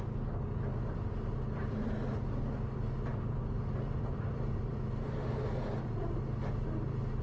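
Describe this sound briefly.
Semi truck's diesel engine idling, a steady low hum with a few faint brief noises over it.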